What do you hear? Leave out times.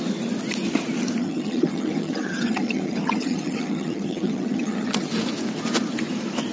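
Cast net being hauled and shaken out over the side of a wooden boat: scattered knocks and clicks of the net and its weights against the hull.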